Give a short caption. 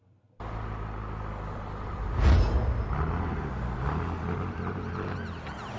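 Police car siren yelping, its pitch rising and falling quickly and repeatedly, over a low steady rumble.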